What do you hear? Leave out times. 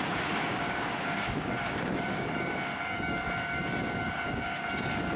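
Japanese railway level-crossing warning bell ringing in a steady pulsing rhythm while two Keisei 3000-series electric trains pass one after the other, each a long loud rush with wheels clacking over the rail joints.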